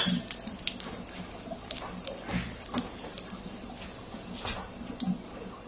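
Hot mustard oil in a kadai sizzling faintly, with scattered small pops and crackles as cumin seeds, curry leaves and turmeric fry in it.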